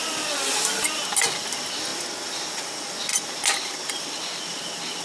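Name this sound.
angle grinder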